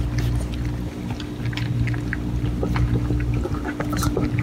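Four-week-old Labrador retriever puppies eating wet puppy food from stainless steel bowls: faint, irregular chewing with scattered small clicks, over a steady low hum.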